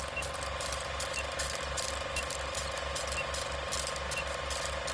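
Film projector running: a steady mechanical clatter with a low flutter about four times a second, scattered crackle and a steady hum, plus a faint short high beep once a second.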